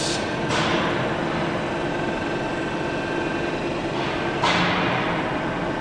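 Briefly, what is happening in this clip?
Rotary terrazzo tile press machine running.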